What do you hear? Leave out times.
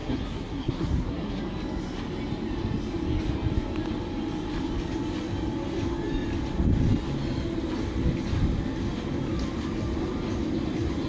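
Wind rumbling and buffeting on the microphone, steady throughout.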